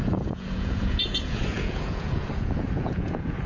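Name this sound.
vehicle engine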